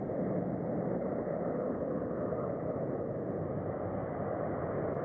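Steady jet engine noise from a twin-engine Boeing 767 airliner as it flares and touches down on the runway.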